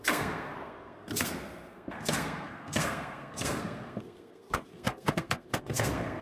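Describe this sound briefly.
Framing nailer driving nails through OSB subfloor sheets into the floor joists.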